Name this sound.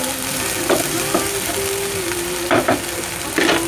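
frying pan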